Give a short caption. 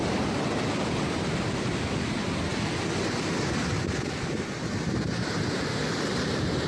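Ocean surf breaking on a sandy beach, a steady wash of noise.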